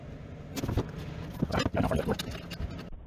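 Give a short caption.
Light metallic clicks and clatter of metal motor-mount parts being handled.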